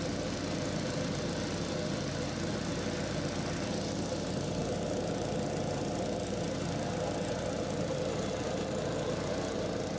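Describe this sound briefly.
Small portable petrol engine of a rail-welding unit running steadily at a constant speed, while the rail joint is being heated at the mould.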